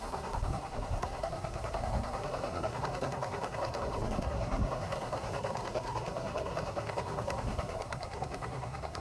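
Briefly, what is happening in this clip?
Twin-cylinder Martin Balis model steam engine running fast on boiler steam at about 40 psi, a rapid, even mechanical beat over a steady hum, with occasional low thumps.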